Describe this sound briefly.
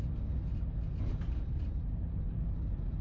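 Locomotive running along the line, heard from inside the cab: a steady low drone from the traction unit with scattered clicks and knocks from wheels on the track.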